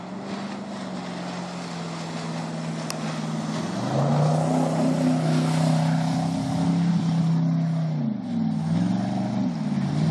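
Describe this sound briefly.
1971 Sidewinder jet boat's 455 big-block V8 running hard on the water, its pitch stepping up and down as the throttle changes.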